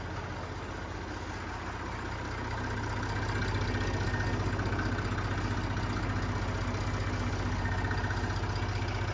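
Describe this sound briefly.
Old Massey Ferguson tractor engine idling steadily, running again after repair.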